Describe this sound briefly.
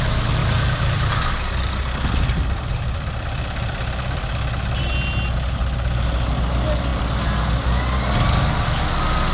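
Tractor diesel engines, a John Deere's and a Kubota's, running steadily under load as the John Deere tows the stuck Kubota and its soil-loaded trailer out of a rut.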